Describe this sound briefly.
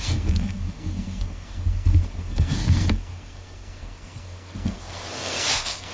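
Handling noise as the camera is moved: scattered soft rustling hisses.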